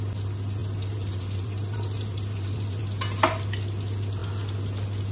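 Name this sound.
knife chopping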